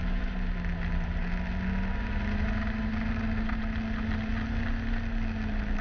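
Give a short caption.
Yamaha Apex snowmobile engine running at trail speed, its pitch easing down and climbing back several times as the throttle is let off and opened again.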